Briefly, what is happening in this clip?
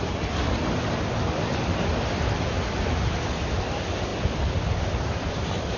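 Steady wind rumbling on the microphone over the wash of ocean surf against the rock jetty.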